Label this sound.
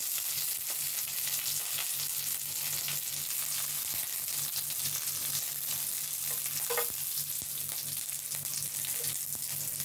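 frying oil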